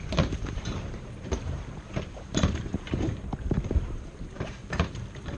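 Irregular hollow knocks and clunks on a plastic kayak hull, about one every second, from gear and handling aboard the kayak, over a low rumble.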